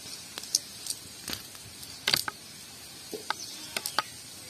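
Scattered light clicks and rustles of a cast net being picked through by hand, about a dozen short ticks at uneven intervals over a faint steady background.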